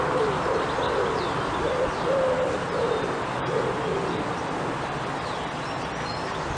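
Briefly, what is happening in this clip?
Outdoor birdsong: low cooing calls repeating throughout, with faint higher chirps.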